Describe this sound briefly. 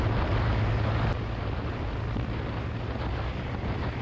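Bajaj Pulsar 180F's single-cylinder engine running steadily at road speed, under wind rushing over the microphone.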